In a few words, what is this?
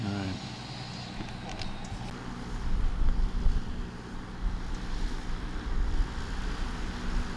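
wind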